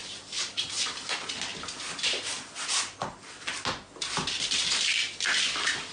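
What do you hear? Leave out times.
A puppy playing tug with a rope toy on a laminate floor: irregular scuffling, paws and claws scrabbling and the toy knocking about, in short bursts.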